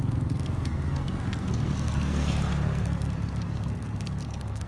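Hot oil crackling and sizzling in a wok as skewered egg batter for telur gulung fries, with many small pops. Under it runs a louder steady low motor hum.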